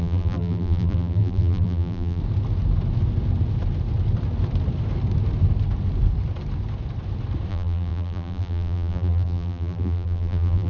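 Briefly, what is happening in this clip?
Low, steady rumble of a car's engine and tyres heard from inside the cabin, driving slowly on a wet road, with a faint hiss of rain.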